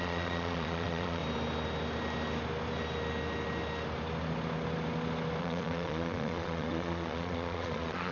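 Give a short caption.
Diesel engines of heavy-haul super-load rigs running as they pull slowly along a street: Caterpillar diesels in the Peterbilt tractor and in the trailer's powered booster unit. The engine pitch shifts up and down as they work under load.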